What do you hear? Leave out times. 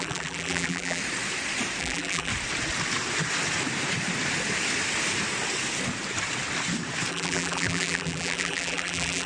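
Small sea waves washing against shore rocks, with wind buffeting the microphone in a gusty low rumble.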